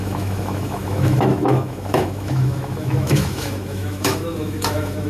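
Metal slotted spatula stirring curry in a steel pot, clinking and knocking against the pot's side about six times, over a steady low hum.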